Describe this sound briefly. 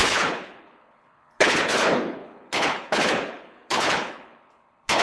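An AR-style carbine firing single shots, about eleven at uneven intervals with some in quick pairs. Each shot rings on in a long echoing decay off the walls of the indoor range.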